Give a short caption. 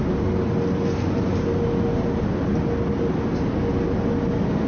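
Steady hum and noise inside a 'Moskva 2020' (81-775/776/777) metro car standing still at a station platform, with a faint steady tone and a few light ticks; the train is not moving, so there is no run-up or braking sound.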